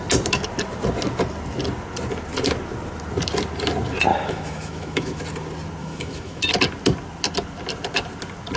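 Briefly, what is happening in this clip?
Scattered small clicks and rattles of a plastic reflector and an LED 194 bulb being fiddled into an overhead map-light housing.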